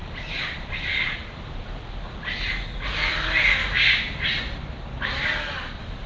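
A crow cawing: a series of harsh calls, some in quick runs, against a steady low background hiss.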